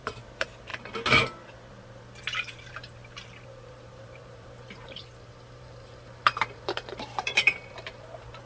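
Cold brew coffee poured from a stainless steel pitcher into a stainless steel tumbler, with sharp metal clinks and taps, the loudest about a second in. Near the end a cluster of clicks and clinks as the plastic lid and metal straw go onto the tumbler. A steady low hum runs underneath.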